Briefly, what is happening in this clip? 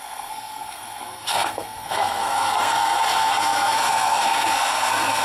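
Märklin BR 85 model steam locomotive with a 5-pole armature motor running on the track: a steady motor whine with wheel and rail running noise.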